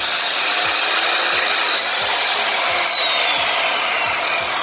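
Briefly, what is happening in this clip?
A 1200 W electric 7-inch cut-off saw with an abrasive metal-cutting wheel is switched on and grinds through a rusty square steel tube. The motor whine sags slowly under load during the cut.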